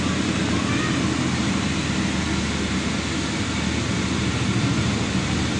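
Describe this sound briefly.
Steady drone of an inflatable bounce house's electric blower fan running continuously to keep it inflated.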